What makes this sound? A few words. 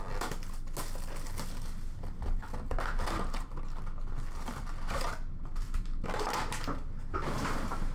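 card pack wrapper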